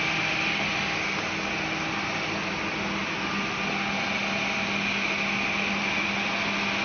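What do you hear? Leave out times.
S8 S368 automatic edge banding machine running at idle: a steady motor hum with a high whine over it.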